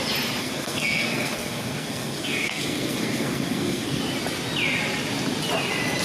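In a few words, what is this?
animal call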